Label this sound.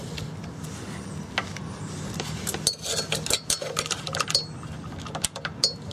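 screwdriver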